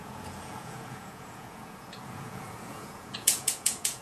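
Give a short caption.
A hand lighter being struck while a medwakh pipe is lit and smoked.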